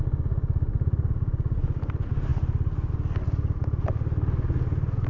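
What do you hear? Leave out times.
Motorcycle engine running steadily under way, with a few faint ticks over it.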